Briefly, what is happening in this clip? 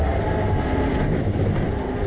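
Chevrolet Camaro engine heard from inside the cabin, driven hard on a race track. Its pitch climbs under acceleration and drops suddenly several times, as at gear changes.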